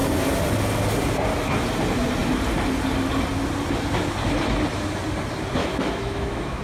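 Tokyu Ikegami Line electric train pulling out of the station: a steady rumble with a motor whine that climbs in pitch as it speeds up, and wheels clacking over rail joints a few times. It gets gradually quieter as the train moves away.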